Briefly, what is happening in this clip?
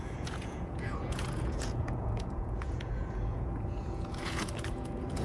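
Footsteps crunching and scraping over loose rubble and broken debris, with irregular sharp cracks and crackles.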